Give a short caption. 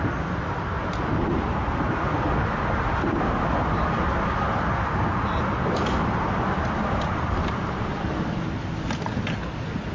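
Steady low rumble of road traffic crossing the concrete highway bridge overhead, with a few faint high bird chirps.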